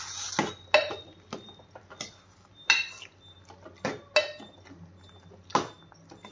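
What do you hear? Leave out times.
Metal ladle stirring thick curry in a metal pot, knocking and clinking against the pot's side at irregular intervals.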